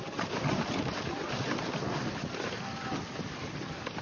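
Dog sled moving over packed snow: runners scraping and hissing along the trail under a steady rumble, with wind buffeting the microphone.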